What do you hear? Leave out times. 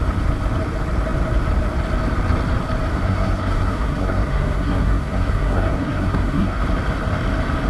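Suzuki Gixxer's single-cylinder four-stroke engine running steadily while the motorcycle cruises at about 40–50 km/h.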